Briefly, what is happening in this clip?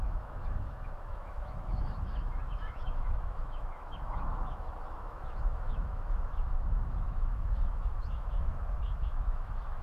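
Wind buffeting the microphone: a loud, gusting low rumble.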